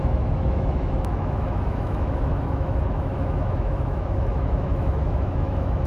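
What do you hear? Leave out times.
Steady road and wind noise of a 2020 Toyota 4Runner driving at speed.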